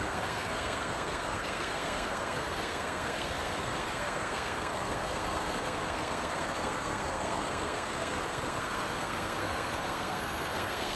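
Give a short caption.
Onboard sound of a Skyhunter RC plane in flight: steady wind rush over the microphone with the high whine of its electric motor and pusher propeller, the pitch drifting slightly.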